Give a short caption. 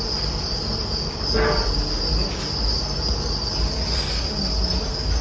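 Crickets chirping in a continuous high trill, over a steady low rumble and a few scattered knocks.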